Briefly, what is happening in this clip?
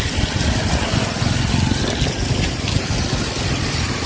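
Steady low rumble of vehicle noise, with faint wavering higher tones over it now and then.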